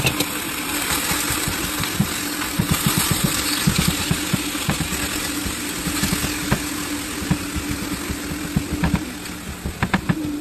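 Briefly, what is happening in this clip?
Ground turkey sizzling in a hot, oiled skillet.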